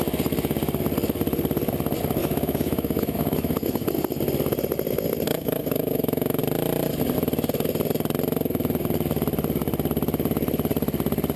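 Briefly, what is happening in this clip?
Honda CR500 two-stroke motocross bike engine, loud and continuous, revving up and down repeatedly.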